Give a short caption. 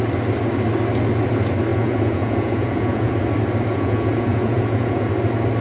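Steady low hum of a kitchen fan over the soft simmering of stuffed bitter melon cooking in sauce in a glass-lidded wok.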